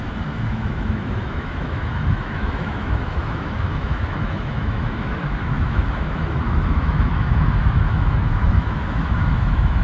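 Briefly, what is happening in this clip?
Twin-engine jet on its takeoff roll and climb-out, a steady rumble of jet engine noise building louder as it comes nearer.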